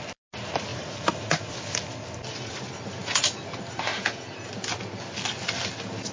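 A collapsible fabric pet-stroller basket being pulled open and set up by hand: soft rustling of the fabric with scattered clicks and taps from its frame and fittings. The sharpest click comes about one and a half seconds in, and a few more follow a second or two later.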